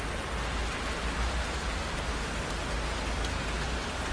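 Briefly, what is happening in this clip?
Steady rain falling, an even hiss with fine drop ticks and a constant low rumble beneath it.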